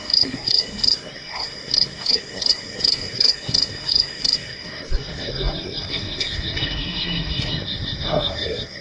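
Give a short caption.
Night insects, crickets among them, chirping.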